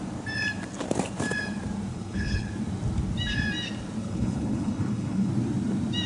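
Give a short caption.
Bald eagle calling: short, high chirps, some with a slight arch in pitch, coming in several bunches, over a low steady rumble.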